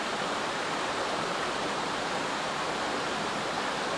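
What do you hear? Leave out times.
Mountain stream babbling as it spills in a small cascade between boulders into a pool: a steady, even rush of water with no breaks.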